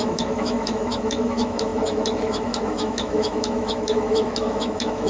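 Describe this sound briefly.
Portable milking machine running on a cow.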